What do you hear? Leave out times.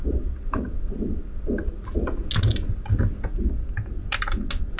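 Irregular light clicks and crackles from handling an e-reader: protective plastic film being peeled off its screen and a micro-USB charging cable being plugged into it.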